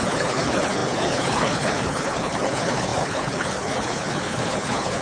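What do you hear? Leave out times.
Hail and heavy rain pelting down in a strong wind, a steady dense rush of noise.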